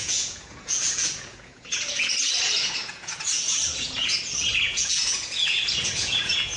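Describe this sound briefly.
A small parrot, a yellow budgie, chattering and chirping on and on in quick, high-pitched warbles, with a few short pauses.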